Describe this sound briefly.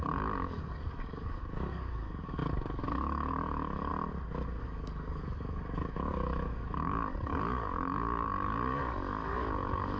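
2011 Kawasaki KX450 dirt bike's single-cylinder four-stroke engine running hard under race riding, its revs rising and falling again and again through the throttle and gear changes, with scattered sharp knocks.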